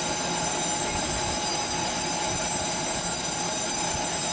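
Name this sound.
electric bell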